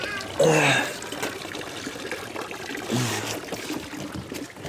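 Water running from a stone fountain's spout into its basin, splashing as a man scoops it onto his face with his hands. His voice breaks in with two short wordless sounds, the louder about half a second in and another about three seconds in.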